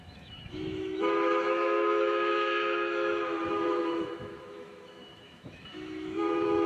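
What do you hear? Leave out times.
Diesel locomotive's multi-chime air horn sounding the grade-crossing signal: two long blasts, a short one and a final long one, over the rumble of the train.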